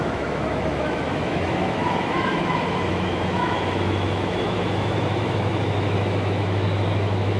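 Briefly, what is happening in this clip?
AAV-7A1 amphibious assault vehicle's diesel engine running under load as it drives out of the water and up onto the ship's well deck.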